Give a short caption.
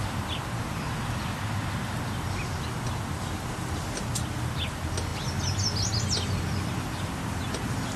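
Outdoor pasture ambience: a steady low rumble.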